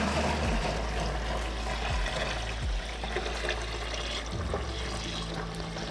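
Water pouring steadily from a tilted plastic bucket into another plastic bucket, as the leafy top layer of water is poured off the sand settled beneath it.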